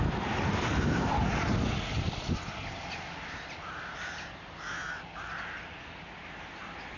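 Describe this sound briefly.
Rook cawing.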